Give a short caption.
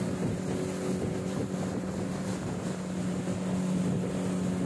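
A 50 hp outboard motor driving a speedboat at speed: a steady drone under the rush of water and wind.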